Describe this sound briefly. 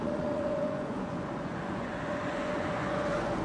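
Airbus A321neo's Pratt & Whitney PW1100G geared turbofan engines running at taxi power as the jet rolls past: a steady high whine over a broad engine rumble.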